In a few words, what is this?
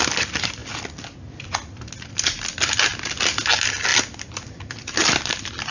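card pack wrapper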